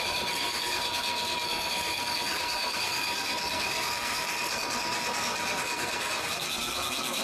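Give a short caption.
Metal chak-pur sand funnels being rasped, a ridged rod drawn along the grooved tube, making a fast continuous scraping with a faint metallic ring. The rasping vibrates the funnel so a thin stream of coloured sand trickles out onto the mandala. It breaks off briefly a few times.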